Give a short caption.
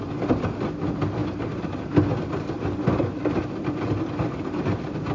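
LG TurboWash front-loading washing machine tumbling a wet cotton load in its 50 °C main wash: a steady motor hum with water sloshing and laundry splashing inside the drum.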